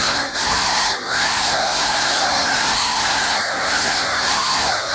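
Brushless motors and propellers of a GEPRC CineLog 35 cinewhoop drone whining loudly, the pitch rising and falling constantly with throttle. The sound cuts out briefly just after the start, then resumes.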